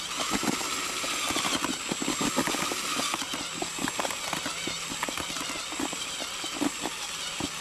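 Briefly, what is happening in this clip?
Cordless drill spinning a mixing paddle through dry feeder groundbait in a bucket: a steady motor whine over a dense crackling of crumbs against the bucket.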